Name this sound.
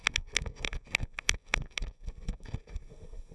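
paintball marker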